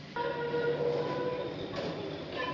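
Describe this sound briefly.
A vintage electric tram's wheels squealing against the rails in two long, steady, high-pitched stretches.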